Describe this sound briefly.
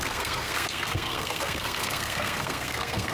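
Water pouring and trickling out of a sunken car as it is winched out of the river, with small splashes and drips throughout. A low steady engine hum runs underneath.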